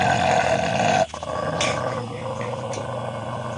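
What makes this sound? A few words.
dog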